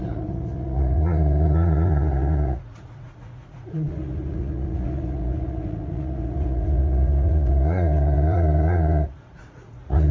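Golden retriever growling in three long, steady, low growls with short pauses for breath about two and a half and nine and a half seconds in; the middle growl is the longest.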